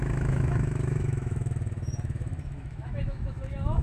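An engine running steadily at idle, with voices over it near the end.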